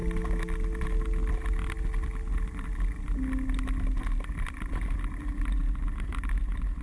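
Bicycle being ridden over a rough, leaf-covered forest trail: a steady low rumble of wind and tyres with continual rattling and clicking from the bike.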